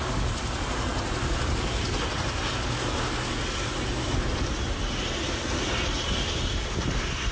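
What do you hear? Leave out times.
Mi-8/Mi-17-type twin-turbine helicopter running on the ground with its main rotor turning: a loud, steady turbine roar with a fast pulsing beat from the rotor blades.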